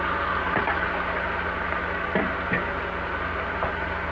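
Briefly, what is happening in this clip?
Skillet of pink salmon and vegetables in sauce simmering on the stove.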